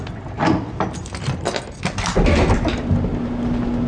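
Padlock and hasp on a metal door being unlocked: a series of sharp metal clicks and rattles, then the door being pulled open. A steady low hum comes in about two-thirds of the way through.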